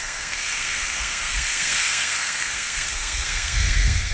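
Fried rice and freshly poured soy sauce sizzling steadily on a hot stainless steel griddle pan over a charcoal kettle grill. A low rumble rises near the end.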